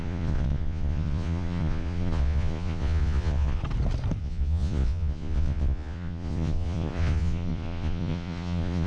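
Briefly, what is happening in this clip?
Wind rushing over the camera microphone on a fast downhill mountain-bike descent, with the bike rattling and knocking over rough trail as it goes.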